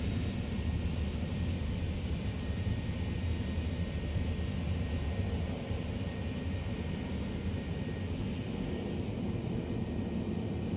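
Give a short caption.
Drive-through car wash machinery heard from inside the car: the big rotating cloth brushes and their drive run with a steady low rumble over the roof.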